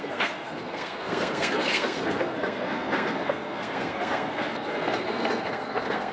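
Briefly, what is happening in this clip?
CN freight train's open-top cars rolling past on the rails: a steady rumble with irregular clicks and clunks of wheels over rail joints. Thin wheel squeals sound now and then.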